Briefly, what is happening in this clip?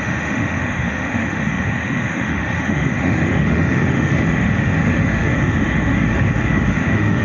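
Car cabin noise while driving on a wet road: steady engine and tyre noise, heard from inside the car.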